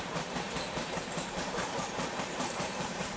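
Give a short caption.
A moving train at speed, heard from an open coach door: loud rushing wind and wheel-on-rail noise as another train passes close alongside.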